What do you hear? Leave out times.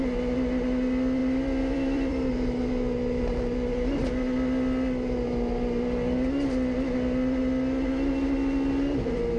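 Peugeot 306 Maxi rally car's four-cylinder engine heard from inside the cabin, running hard at high revs. Its pitch dips and jumps at each gear change, several times over.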